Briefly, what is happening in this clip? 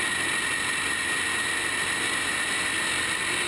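Racing kart engine running at speed, recorded by a camera mounted on the kart, a steady loud drone with little change in pitch.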